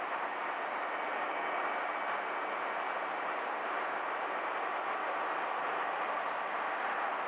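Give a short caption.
Honda Hornet 250 motorcycle engine running steadily while riding, under a constant rush of wind and road noise.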